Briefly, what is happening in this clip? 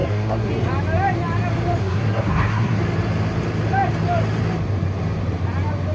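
Bus engine running with a steady low drone, heard from inside the cabin while driving slowly.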